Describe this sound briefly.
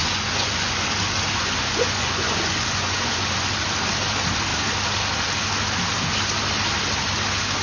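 Water in a koi bowl fizzing and pattering steadily, like rain on a surface, over a low steady hum.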